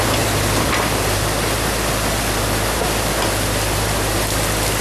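Water rushing steadily through a breached beaver dam over the constant low drone of an excavator's engine, with a few light knocks.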